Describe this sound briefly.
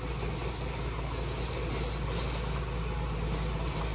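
Small crawler bulldozer's diesel engine running steadily under load as the blade pushes dirt and brush.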